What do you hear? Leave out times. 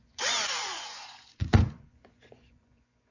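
Cordless drill-driver running in short bursts, its motor pitch sliding up and down as it drives screws into T-nuts.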